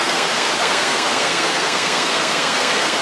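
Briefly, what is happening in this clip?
Fast-flowing mountain river rushing over rapids, a steady even roar of whitewater.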